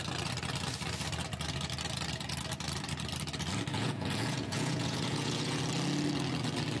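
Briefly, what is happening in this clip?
Small-block Ford V8 drag car running on nitrous, revving and accelerating hard. The engine pitch climbs.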